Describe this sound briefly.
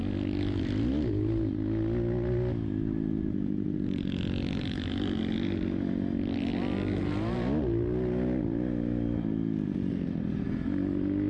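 Apollo RXF 150 pit bike's 150 cc single-cylinder engine revving up and down over and over as it is ridden. Bursts of higher hissing noise come and go over it.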